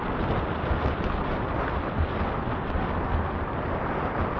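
Wind rushing over the microphone and the fat tyres rolling on asphalt as the e-bike moves along. A steady rushing noise with uneven low buffeting rumbles.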